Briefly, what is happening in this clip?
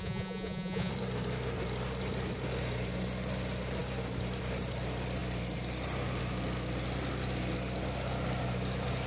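Farm tractor engine running steadily while pulling a plow, heard close up from the driver's seat.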